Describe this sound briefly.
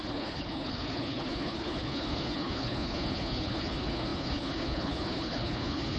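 Flood water rushing out of an open dam spillway gate and crashing into the river below as a loud, steady rushing noise.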